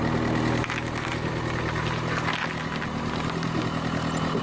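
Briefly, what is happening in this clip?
Car engine idling steadily while its tyre rolls slowly over and crushes a cabbage, soft bread buns and a packet of biscuits, with a series of sudden crunches and squashes.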